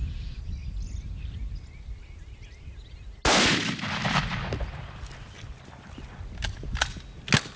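A single rifle shot about three and a half seconds in, its report echoing away for about a second. A few short, sharp clicks and knocks follow near the end.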